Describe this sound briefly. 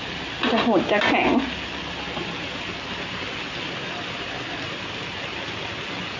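Metal spatula scraping and knocking against a steel wok during a stir-fry of snow peas and shrimp, over a steady low sizzle.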